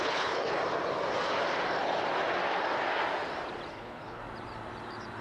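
Jet airliner engines roaring loudly, then dropping off about three and a half seconds in to a quieter steady low hum.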